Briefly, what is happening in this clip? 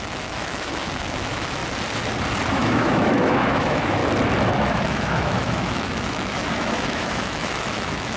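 Heavy rain coming down steadily.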